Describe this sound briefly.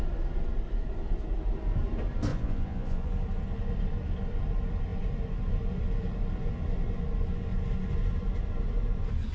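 Steady running noise of a moving electric commuter train heard inside its toilet cubicle.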